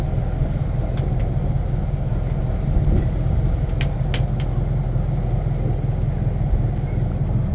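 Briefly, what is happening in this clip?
Bayliner 3288 motor yacht's engines idling as a steady low rumble, mixed with wind buffeting the microphone.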